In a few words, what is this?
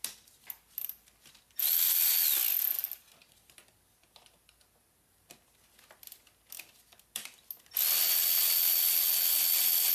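electric ratchet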